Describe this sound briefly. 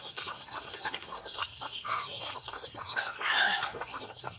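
A feeding flock of chickens clucking steadily, with chicks peeping and many quick ticks among the calls.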